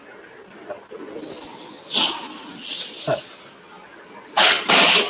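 A man laughing close to the microphone: two loud breathy bursts of laughter near the end, then a short voiced "uh".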